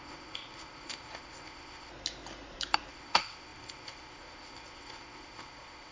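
Eating sounds: chewing, with scattered sharp clicks as chopsticks pick through a bowl of steamed fish; the loudest click comes about three seconds in.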